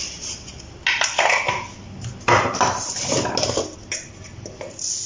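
Kitchen utensils and dishes clattering as they are handled, a run of clinks and knocks with one sharp clack about two seconds in.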